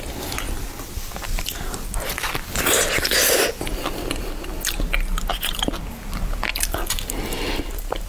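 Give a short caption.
Close-miked chewing of soft durian flesh: a person biting and chewing, with many short mouth clicks and smacks throughout.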